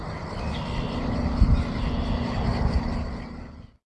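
Outdoor ambience with a low steady rumble and a faint hum, with a soft low thump about one and a half seconds in; the sound fades out just before the end.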